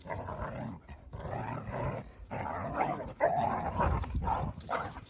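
A corgi and a black Labrador play-fighting, growling in a run of rough, irregular bursts that grow loudest a little past halfway.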